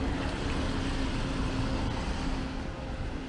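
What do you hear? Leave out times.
Road traffic on a city street: a steady hum from a large vehicle's engine.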